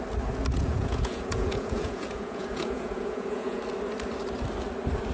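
Honeybees buzzing steadily over an open hive. A few sharp clicks of a metal hive tool against the wooden frames come through, mostly in the first couple of seconds and once more near four seconds in.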